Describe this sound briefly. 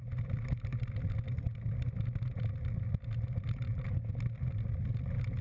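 Steady drone of a moving vehicle.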